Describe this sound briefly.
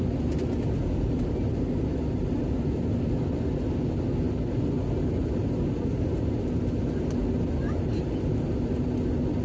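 Steady cabin noise of an airliner in flight: a constant dull rush of engines and airflow with a low steady hum running under it.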